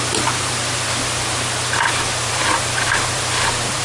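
Buttons on a TourBox Neo editing controller being pressed: three sharp clicks in quick succession at the start, then a few fainter, softer clicks from the controller.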